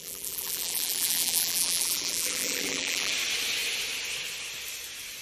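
Rain falling, a steady hiss that swells about a second in, then fades and cuts off abruptly shortly before the end.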